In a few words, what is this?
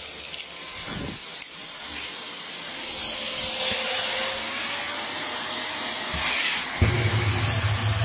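vacuum cleaner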